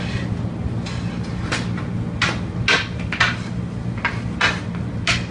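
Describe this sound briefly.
A string of about ten sharp knocks at uneven intervals, like a hockey stick striking a puck or ball on a hard floor.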